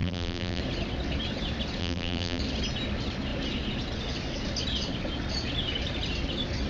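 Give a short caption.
Forest ambience: many small birds chirping and twittering throughout, over a steady background hiss.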